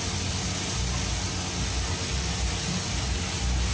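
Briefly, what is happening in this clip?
Buffalo steaks and corn cobs sizzling in a ridged cast-iron grill pan: a steady frying hiss with a low rumble underneath.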